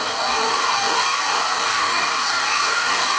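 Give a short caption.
A Robert Sorby TurnMaster's titanium-nitride-coated high-speed-steel mushroom cutter hollowing the inside of a wooden bowl spinning on a lathe: a steady high hiss of the cut over a faint steady hum.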